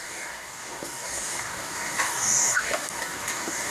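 Marker being drawn across a whiteboard in long strokes, with a few short ticks and a brief high squeak from the tip on the board.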